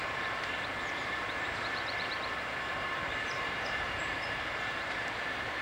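Steady running of idling six-axle diesel-electric locomotives, a low even rumble with a faint steady hum. A short run of faint high chirps sounds about one and a half seconds in.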